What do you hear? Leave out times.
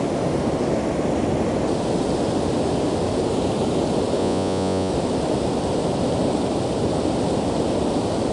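Steady rush of river water pouring over whitewater rapids, an even, unbroken noise.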